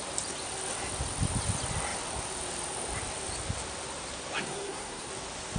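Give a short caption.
Meadow insects keep up a steady, high-pitched buzzing drone.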